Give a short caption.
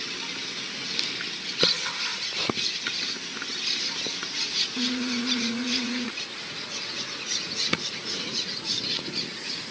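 Birdsong.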